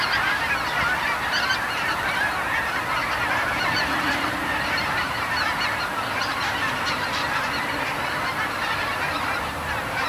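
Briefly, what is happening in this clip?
A large skein of geese flying high overhead, many birds calling at once in a dense, continuous chorus of honking.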